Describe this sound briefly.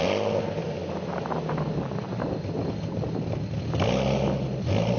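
2010 Chevrolet Camaro 3.6-litre V6 with BBK long-tube headers, high-flow cats and a Supertoy axle-back exhaust, free-revved while standing. It gives a long series of sharp blips, each rising fast and dropping back slowly to idle.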